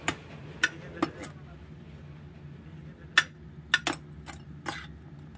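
Laboratory glassware clinking and knocking as a glass Erlenmeyer flask on a ground-glass joint is handled. There are a dozen or so sharp clinks at irregular intervals over a low steady hum.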